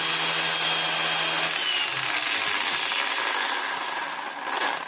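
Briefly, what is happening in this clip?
Ridgid 18V cordless angle grinder running with no load at a steady whine.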